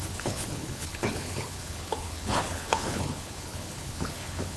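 Acid brush spreading epoxy on the wooden hull's bottom planks: faint, irregular scratchy strokes and light taps over a low steady hum.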